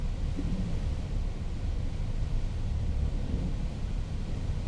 Soundscapes > Other
Foghorn sounding in the middle of the North Sea. Recorded from the rear of the ship, foghorn at the front.